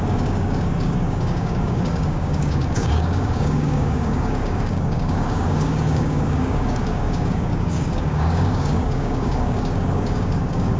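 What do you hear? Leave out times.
1971 Crown Super Coach tandem-axle school bus driving, heard from inside the cabin: a steady engine drone with road noise. A few short sharp clicks and rattles from the bus body come through.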